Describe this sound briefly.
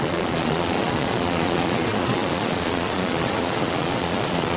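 Galboda waterfall, a roughly 30 m cascade over rock ledges, pouring steadily: a loud, even rush of falling water, with heavy spray from the strong flow.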